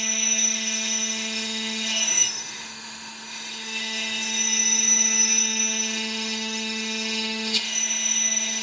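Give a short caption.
Makera Carvera Air desktop CNC spindle at 12,000 rpm driving a single-flute carbide end mill through aluminium plate in a slotting cut: a steady high-pitched whine with cutting noise.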